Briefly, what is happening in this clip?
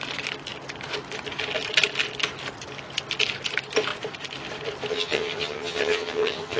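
Raccoon pawing at a plastic cat ball-track toy.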